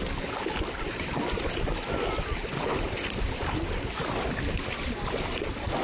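Sea water lapping and splashing around a kayak, with scattered small splashes and wind on the microphone.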